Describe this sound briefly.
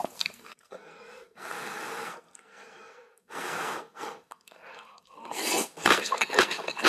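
Close-up eating sounds of instant ramen.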